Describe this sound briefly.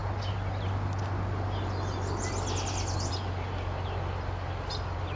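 Several unseen songbirds calling in spring woodland.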